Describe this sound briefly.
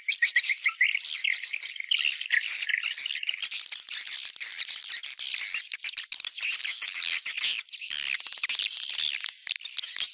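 Many swiftlets chirping and twittering densely and without pause, high-pitched. This is a swiftlet lure recording, the kind played from speakers to draw the birds into a building to nest.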